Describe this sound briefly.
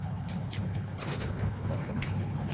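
Irregular sharp crackles and crunches of crisp, hollow pani puri shells being cracked open and chewed, over a steady low hum.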